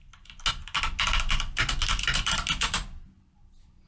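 Fast typing on a computer keyboard: a quick run of keystrokes starting just under a second in and stopping about three seconds in.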